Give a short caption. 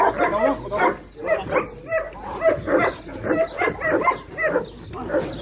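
Dogs yipping and whining in a rapid, continuous run of short, overlapping calls.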